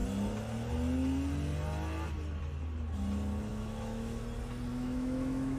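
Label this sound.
car engine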